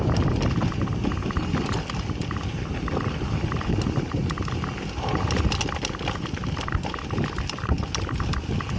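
Mountain bike rolling fast down a dry dirt trail: a steady rumble of tyres over dirt and loose stones, with many sharp rattles and clicks from the bike.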